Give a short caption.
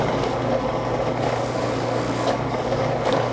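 A few small clicks as a small round cutter is fitted into a drill press chuck by hand.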